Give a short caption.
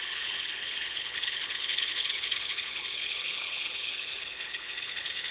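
Model railroad freight cars rolling steadily past, their small wheels rattling on the track in a continuous high-pitched rush.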